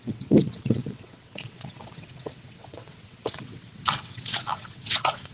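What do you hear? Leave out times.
Bare hands splashing and scooping in a shallow puddle of muddy water.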